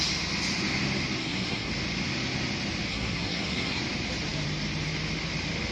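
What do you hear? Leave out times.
City bus heard from inside: engine and road noise.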